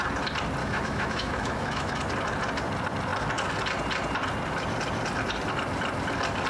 Soundscapes > Nature
Summer midnight rain
Raindrops on the window/metal roof at 4:44am in Seattle, WA.
raining, drops, drip, water, dripping, weather, wet, raindrop, raindrops, droplets, field-recording, shower, rain